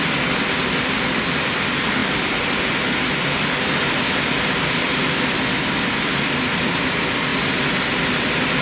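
Airbus A380's four jet engines running at taxi power as the airliner taxies past: a steady rumble with a hiss above it.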